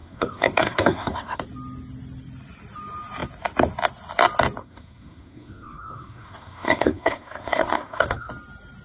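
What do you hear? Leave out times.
Knife blade cutting down through a block of kinetic sand, each slice giving a cluster of crackling, crumbly clicks.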